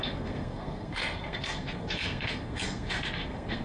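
Metal parts of a unistrut roof support bar being worked by hand as its nut is threaded on: a run of irregular short clicks and scrapes, starting about a second in.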